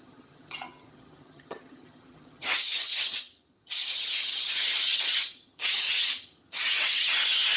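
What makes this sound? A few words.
aerosol spray can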